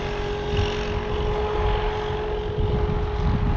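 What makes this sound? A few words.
motor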